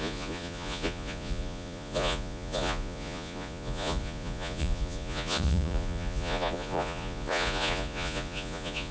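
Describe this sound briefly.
A cardboard trading-card box being opened by hand and its wrapped card packs handled: scattered crinkling, rustling and light knocks, a few louder ones along the way.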